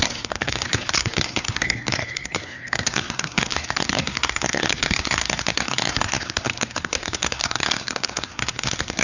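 Crackling ground fountain firework spraying sparks on the pavement: a dense, continuous run of sharp crackles and pops that thins out for a moment about two and a half seconds in.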